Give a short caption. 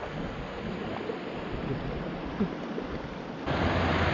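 River water rushing over rocks and small cascades, a steady hiss.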